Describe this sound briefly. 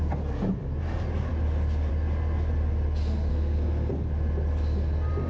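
Autocar/Heil front-loader garbage truck's engine running steadily as the truck rolls forward slowly.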